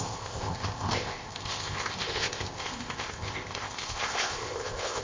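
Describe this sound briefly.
Plastic wrapper of an instant noodle packet crinkling as it is handled, with a few sharp irregular crackles.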